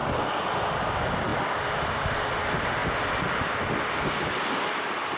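Airbus A350-900's Rolls-Royce Trent XWB turbofans running at low power as the airliner rolls along the runway: a steady jet rush with a faint whine.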